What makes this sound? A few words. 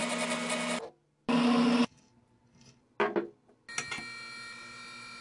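lathe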